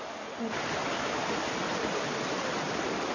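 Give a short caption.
A small waterfall rushing down a sloping rock chute, a steady even rush of water.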